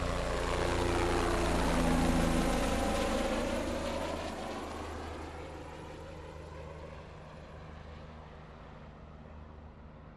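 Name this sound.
aircraft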